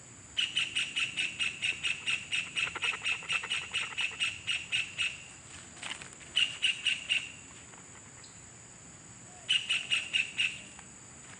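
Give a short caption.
Kingfisher nestlings calling.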